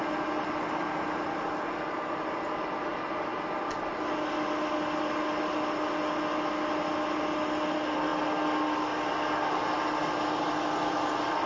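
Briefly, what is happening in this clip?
Cincinnati 2ML horizontal milling machine running under power feed, its arbor-mounted cutter cutting a keyway into a large steel shaft with oil coolant poured on the cut. The machine's steady hum and the cutting noise grow louder in a few steps through the pass.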